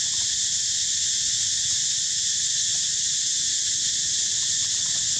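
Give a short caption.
A loud, steady chorus of cicadas, an even high-pitched drone that neither starts nor stops, over a low rumble.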